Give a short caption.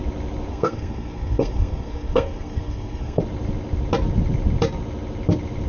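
Hammer blows on a tractor wheel rim and tyre bead.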